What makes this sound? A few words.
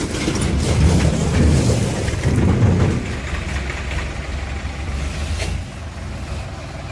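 tractor engine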